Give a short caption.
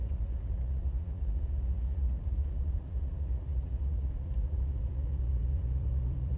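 Car driving slowly, heard inside the cabin: a steady low rumble of engine and tyres, with the engine tone shifting a little in pitch.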